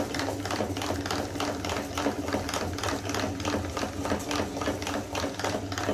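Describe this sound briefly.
Electric meat grinder running steadily, its motor humming under a dense, fast rattling crackle as the auger crushes chocolate-covered Snickers-style candy bars and pushes them out through the plate.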